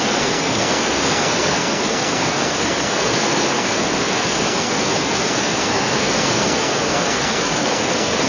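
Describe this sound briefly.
Steady rushing of a waterfall and fast river current, a loud, even wash of water noise with no breaks.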